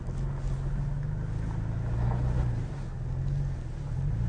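Toyota Tacoma TRD Pro's 3.5-litre V6 running steadily at low revs as the truck crawls over rock, a low engine drone that rises and falls a little.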